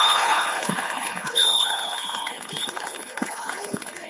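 Several voices shouting at once across an outdoor football pitch, players and touchline spectators calling out during play.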